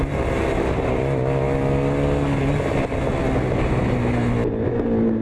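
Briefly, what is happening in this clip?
Motorcycle engine heard from the bike's onboard camera, its pitch rising and falling as it revs and changes speed in city riding, with road and wind noise.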